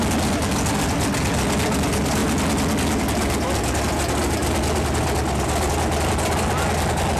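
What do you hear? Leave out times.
Drag car engine held at high revs through a long burnout, so loud close up that the recording distorts.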